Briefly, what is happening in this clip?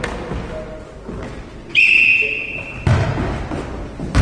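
A futnet ball bouncing on a wooden sports-hall floor: about five sharp thuds, each with an echoing hall tail.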